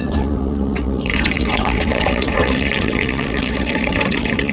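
Green tea poured in a thin stream from a steel ladle through a mesh tea strainer into a glass cup: a faint trickle that starts about a second in.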